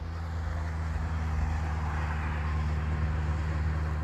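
Steady low hum of a motor vehicle engine running, under an even hiss, fading in over the first second.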